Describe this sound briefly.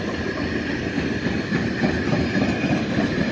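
Container freight train passing close by.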